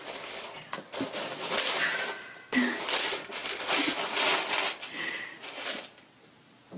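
Dry macaroni rattling and scattering in irregular bursts as a ferret digs and burrows through it.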